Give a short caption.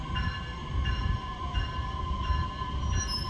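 Metra Electric Highliner electric multiple-unit train rolling in alongside the platform, its wheels rumbling over the track.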